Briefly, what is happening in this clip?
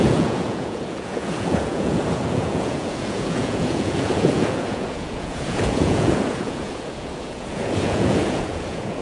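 Wind buffeting the microphone.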